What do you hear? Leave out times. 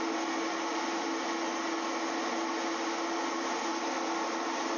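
High-speed blender running steadily, blending soaked almonds and water into almond milk.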